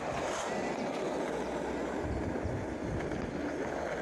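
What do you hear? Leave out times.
Skateboard wheels rolling over asphalt, a steady rolling rumble.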